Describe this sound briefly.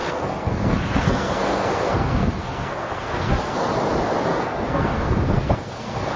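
Rough surf washing and breaking over a rocky shoreline, with wind buffeting the microphone; a loud, continuous rush that swells and eases.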